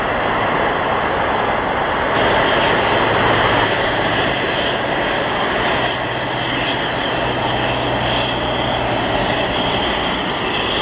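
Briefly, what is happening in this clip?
Boeing 747-400 freighter's four turbofan engines running at taxi power: a steady loud rush with a high whine.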